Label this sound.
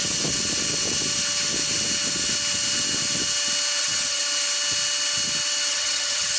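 cordless drill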